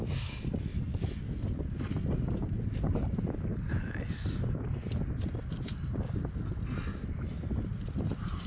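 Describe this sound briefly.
Metal climbing gear (carabiners and cams on a harness rack) clinking and rattling as a climber moves up a granite crack.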